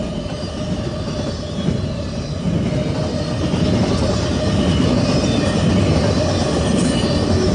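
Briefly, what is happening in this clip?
Double-stack intermodal container cars rolling past: steel wheels rumbling and clicking over the rails, with a steady whine over the rumble. The sound grows steadily louder.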